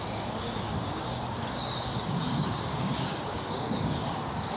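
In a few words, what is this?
birds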